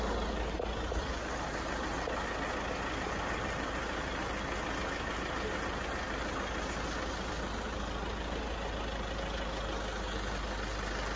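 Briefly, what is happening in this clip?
Game-drive vehicle's engine running steadily at low speed, heard from on board.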